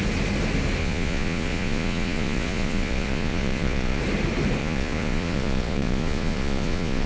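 Steady rumble and road noise of a moving bus, heard inside the cabin while it drives on a rain-soaked road.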